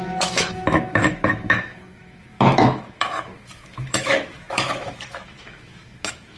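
A wooden pestle and a spoon knocking and clinking in a mortar while lemon pieces are pounded and mixed: a run of irregular knocks, the loudest about two seconds in.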